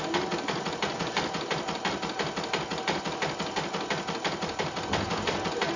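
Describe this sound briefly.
CNY E900 portable computerised embroidery machine stitching a design: a fast, even run of needle strokes as the hoop steps under the needle. It is running smoothly on its test stitch-out after a mainboard replacement.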